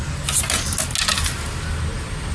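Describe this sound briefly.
Scattered light clicks, rattles and scrapes from a steel tape measure and a pencil being handled against a wooden panel while points are measured and marked, over a faint low hum.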